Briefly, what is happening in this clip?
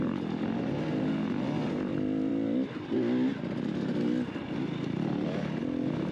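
Dirt bike engine riding off-road, its pitch rising and falling over and over as the throttle is opened and closed and gears change.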